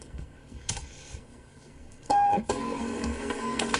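Computer keyboard keys clicking in scattered strokes, then, a little over two seconds in, a short loud beep followed by a steady buzzing tone that stops just before the end.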